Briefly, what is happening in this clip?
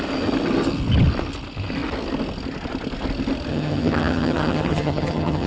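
Mountain bike ride down a dirt forest trail heard from a handlebar-mounted camera.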